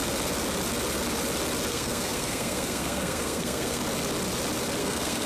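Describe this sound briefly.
UH-60 Black Hawk helicopter running steadily on the ground with its main rotor turning. Its twin turboshaft engines and rotor make an even, unbroken noise.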